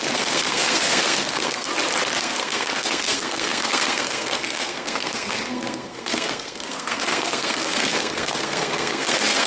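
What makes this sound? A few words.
plastic wrapper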